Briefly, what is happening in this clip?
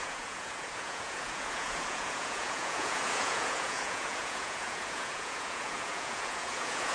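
Ocean surf.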